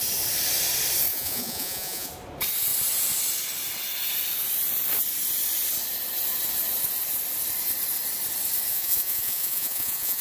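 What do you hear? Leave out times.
Fastcut G6 CNC plasma cutter's torch cutting steel plate: a steady, high hiss from the arc and its air jet.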